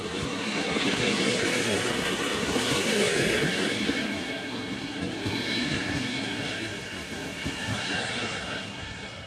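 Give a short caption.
PKP Intercity passenger coaches rolling past, wheels clicking over the rail joints with a high wheel squeal.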